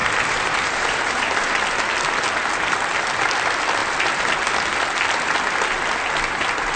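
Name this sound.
audience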